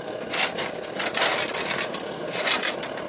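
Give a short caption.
MSR Dragonfly white-gas stove burning with a steady rush under a pot, a little fluttery, probably from too little pressure in the fuel bottle.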